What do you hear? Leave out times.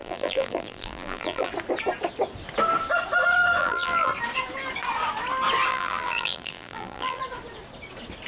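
Chickens clucking.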